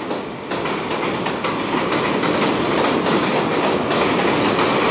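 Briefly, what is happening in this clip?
New York City subway train pulling out of an elevated station. It starts as a steady hum while standing.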